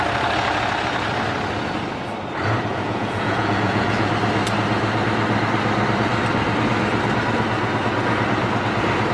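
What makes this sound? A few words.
truck engine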